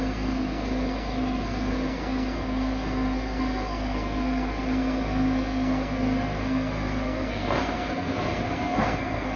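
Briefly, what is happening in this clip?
Excavator's diesel engine running steadily under work, with a handful of short metallic clanks from the digging gear.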